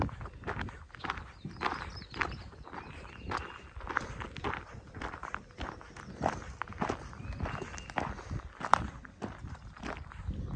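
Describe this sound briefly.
Footsteps crunching on a gravel campsite pad at a steady walking pace.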